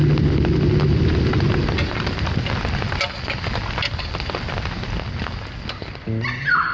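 Wood campfire crackling and popping, with two sharper pops about halfway through, gradually fading away. A bird call comes in near the end.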